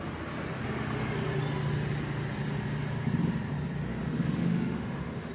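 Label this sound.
motor vehicle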